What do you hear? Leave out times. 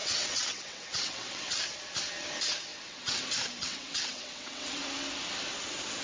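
KG-05 pneumatic perfume bottle crimping machine cycled by its foot pedal.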